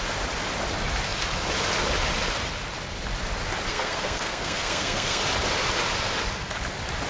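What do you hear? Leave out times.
Wind gusting on the microphone over choppy harbour water.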